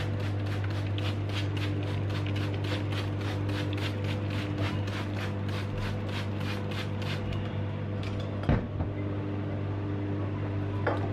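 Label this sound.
spray bottle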